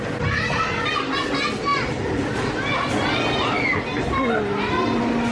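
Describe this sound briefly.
Children playing: several high-pitched children's voices shouting and squealing over one another, with a faint steady hum underneath.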